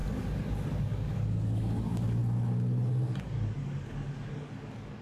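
A motor vehicle's engine running close by, a steady low hum that grows louder and then falls away a little after three seconds in.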